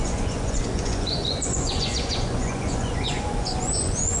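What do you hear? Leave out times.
Wild birds calling.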